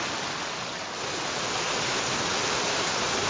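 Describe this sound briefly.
Water rushing steadily over a small rock cascade, an even splashing hiss.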